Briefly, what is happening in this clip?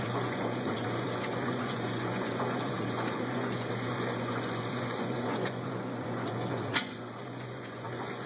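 1986 Lady Kenmore top-load washer running a sudsy load, with a steady low hum under a steady rush of water from its detergent dispenser.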